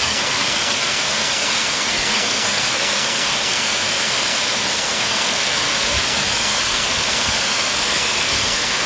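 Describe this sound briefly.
The Falls of Foyers, a tall narrow waterfall, rushing steadily as an even hiss of falling water.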